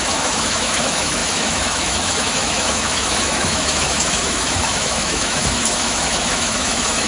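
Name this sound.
falling water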